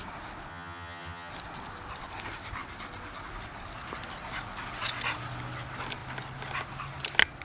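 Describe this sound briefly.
An American Staffordshire terrier and a pit bull puppy play-fighting: dog noises and scuffling, with scattered short sharp clicks throughout.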